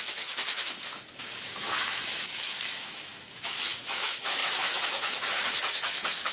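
Homemade paper rain sticks, made of cardboard toilet-roll tubes, shaken and tipped so the dry filling inside rattles and pours. About a second of quick shakes, several a second, gives way to long rushing pours with short breaks between.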